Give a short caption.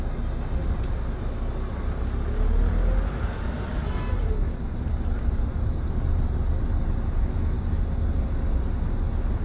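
Car on the move: a steady low rumble of engine and road noise with a constant hum.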